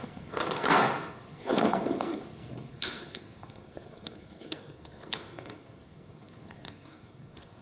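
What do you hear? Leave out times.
Handling noises from a chainsaw under repair: metal parts and tools being shifted and scraped.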